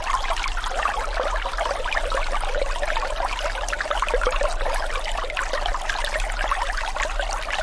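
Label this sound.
stream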